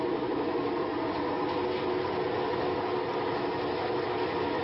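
A machine running with a steady, unbroken drone and hum.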